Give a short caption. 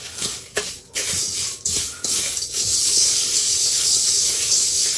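Dry granola mix of oats, Rice Krispies and dried cranberries stirred with a spatula in a stainless steel mixing bowl: a steady rustling scrape, with scattered sharp clicks of the spatula against the bowl.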